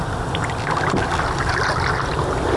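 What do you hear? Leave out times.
A small wooden boat moving through calm river water: water lapping and trickling along the hull, with scattered small splashes and knocks, over a steady low rumble.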